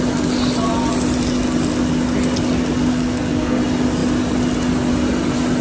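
Steady machine hum at one constant low pitch over an even rumble, like a ventilation fan or motor running.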